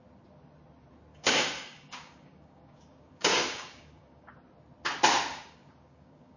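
Hand staple gun firing, stapling fabric to a bed frame: loud sharp snaps about two seconds apart, the last two in quick succession, each ringing briefly.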